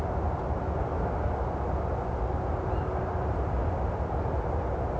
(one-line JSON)
{"title": "Fano PU, Italia - tardo pomeriggio", "date": "2013-02-28 19:00:00", "description": "ho parcheggiato a lato della strada. ho messo il registratore settato su surround appoggiato sul tetto della macchina", "latitude": "43.84", "longitude": "12.99", "altitude": "63", "timezone": "Europe/Rome"}